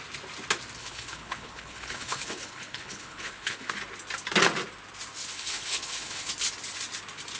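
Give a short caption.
Handling noises from fitting a handlebar phone holder: a steady run of small clicks, taps and plastic rustling, with a few sharper knocks scattered through.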